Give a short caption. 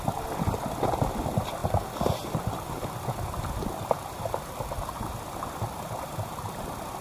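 Horse hooves clip-clopping on loose river rock.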